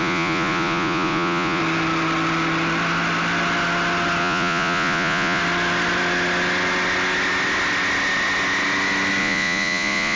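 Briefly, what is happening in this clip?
Nitro (glow) engine of an RC helicopter running loud.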